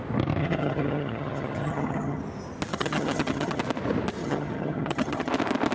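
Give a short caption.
Aerial firework shells bursting in quick succession with continuous crackling, sharp reports following one another throughout.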